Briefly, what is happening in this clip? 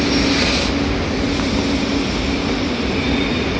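Renfe Media Distancia passenger train pulling slowly into the platform: a steady rumble with a low, even hum.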